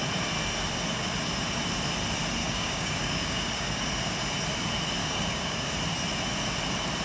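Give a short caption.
Blue Angels F/A-18 Hornet jet engines idling on the ramp before taxi: a steady rush of jet noise with a high whine made of several held tones, unchanging throughout.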